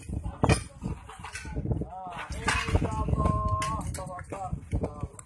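Voices calling out in long, drawn-out tones around the middle, with sharp knocks and clinks of broken masonry and debris being handled.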